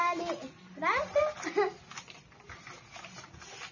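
A young child's high-pitched voice, two short vocal bursts in the first two seconds with a rising glide in the second, then quieter, with only faint handling noises.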